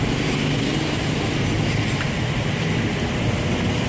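Steady low rumble of road traffic and running vehicle engines.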